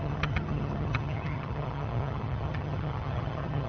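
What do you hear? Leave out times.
Outdoor ambience: a steady low rumble with a few faint bird chirps and scattered short clicks.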